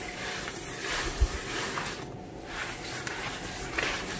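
Dry microfibre cloth rubbing in circles over a quartz worktop: faint, soft swishes that come and go, with one light bump about one and a half seconds in.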